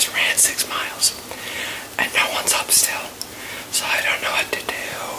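A young man whispering close to the microphone in short, breathy phrases with sharp hissing s-sounds.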